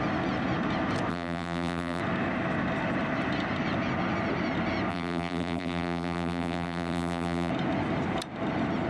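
Steady noise of jet airliners at an airport: distant turbofan engines running as planes roll along the runway and taxiway. A single sharp click and a momentary dip in level come about eight and a half seconds in.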